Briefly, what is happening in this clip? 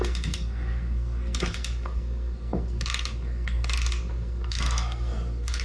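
Ratchet of a torque wrench clicking in about seven short bursts as the handle is swung back and forth, running down an intake camshaft actuator bolt on a 2.0 Ecotec engine toward 22 foot-pounds.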